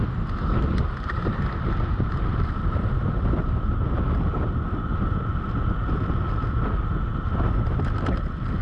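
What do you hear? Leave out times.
Wind buffeting the microphone during a fast bicycle descent, a loud steady rush with a constant high-pitched hum running through it.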